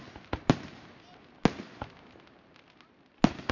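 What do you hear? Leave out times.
Fireworks display.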